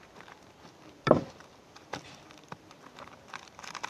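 A single dull thump on a table about a second in, followed by scattered light clicks and taps of things being handled.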